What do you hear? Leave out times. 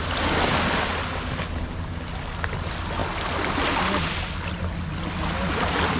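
Small waves washing onto the beach.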